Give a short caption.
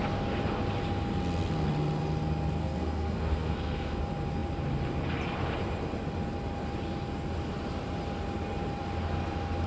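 Airbus A380's four turbofan engines running as the airliner rolls along the runway: a steady jet rush with a thin steady whine. It grows louder.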